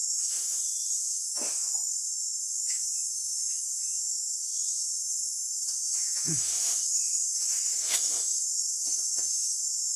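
Steady, high-pitched chorus of insects droning without a break, with a few faint soft knocks and rustles close by.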